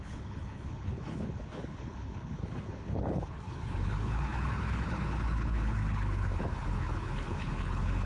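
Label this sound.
forklift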